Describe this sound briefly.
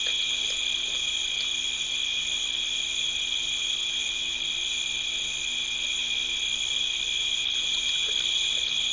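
Night insect chorus, crickets trilling steadily and without pause as several overlapping high-pitched tones.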